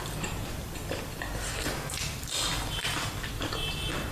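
Eating sounds at a table: soft chewing and scattered small clicks and taps from handling disposable plastic food containers and a spoon, with one sharper click about two seconds in.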